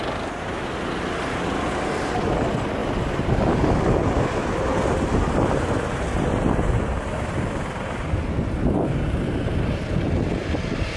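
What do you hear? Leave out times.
Sodi RT8 rental karts' single-cylinder four-stroke engines running as the karts lap a wet track.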